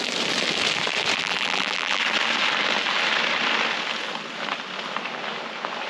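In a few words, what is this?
footsteps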